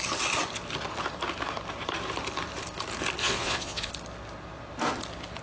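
Plastic wrapper of a pack of baseball cards crinkling and rustling in the hands as it is worked open, with one sharp click about five seconds in.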